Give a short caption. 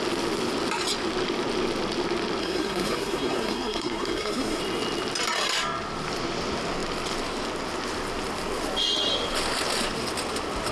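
Steel spoons clinking now and then against steel bowls and trays as papdi chaat is spooned together, over a steady hiss of stall noise.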